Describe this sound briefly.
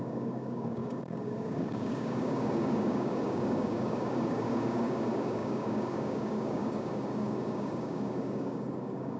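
Beechcraft King Air B200 twin turboprop engines and propellers running steadily, heard from the nose during landing.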